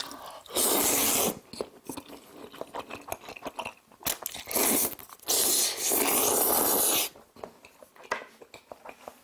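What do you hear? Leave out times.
Close-miked eating of jajangmyeon noodles.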